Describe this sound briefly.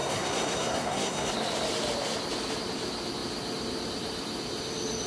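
Milling machine running a .312-inch end mill down into a rust-seized steel action screw in a rifle trigger guard.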